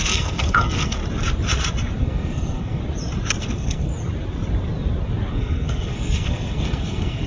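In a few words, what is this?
food handling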